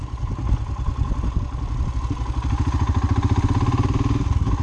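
Royal Enfield Himalayan's single-cylinder engine running as the motorcycle rides along, an even beat of firing pulses that grows a little louder partway through.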